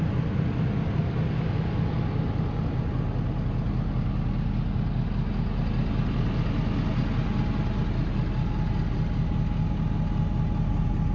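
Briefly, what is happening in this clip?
Ford 6.7-litre Power Stroke V8 turbodiesel idling steadily with an even low pulse, and a faint steady whine above it.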